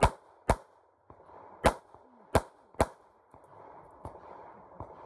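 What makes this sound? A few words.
handgun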